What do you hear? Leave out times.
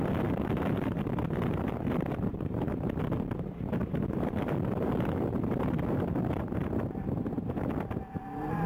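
Mini Cooper S engine running hard under acceleration, heard from inside the cabin with road and wind noise.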